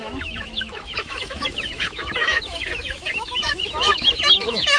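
A flock of birds clucking and chirping: many short calls overlapping, getting busier about four seconds in.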